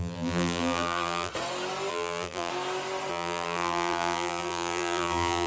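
Chevrolet Camaro ZL1's supercharged V8 doing a burnout: the revs climb quickly over about two seconds and are held high with the rear tyres spinning, then ease off and fade near the end.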